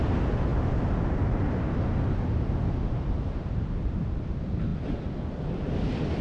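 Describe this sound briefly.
Ocean surf breaking and washing up a sandy beach, swelling and ebbing in waves.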